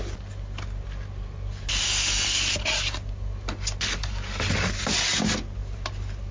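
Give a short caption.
Handling sounds of a Hasselblad 905 SWC camera being unboxed: cardboard and packaging scraping and rustling.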